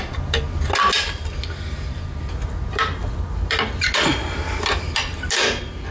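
Screwdriver working a brake return spring off the shoes of a Ford tractor drum brake: irregular metallic clinks and scrapes of steel on steel, over a low steady hum.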